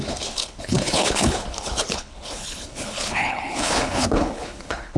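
Cardboard boxes being handled as a snug inner box is worked out of a shipping carton: cardboard rubbing and scraping, with a few soft knocks.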